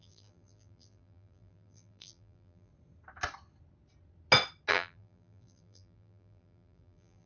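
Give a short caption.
Metal spoon clinking and scraping against a small glass bowl while scooping crumbled goat cheese: several separate sharp clinks, some ringing briefly, with quiet between.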